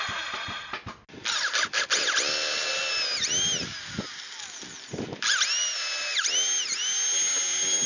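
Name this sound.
circular saw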